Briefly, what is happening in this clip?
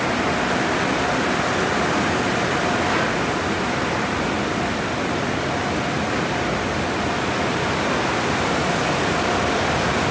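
Tunnel car wash running: a loud, steady rush of spraying water and spinning cloth brushes on a car, with a faint steady whine running through it.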